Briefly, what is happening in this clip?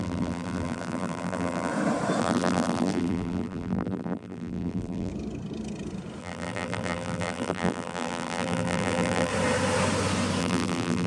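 Highway traffic of heavy diesel trucks passing close by one after another: a steady engine drone underneath.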